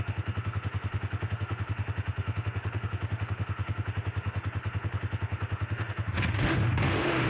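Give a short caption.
Quad bike (ATV) engine idling with a steady, even pulse.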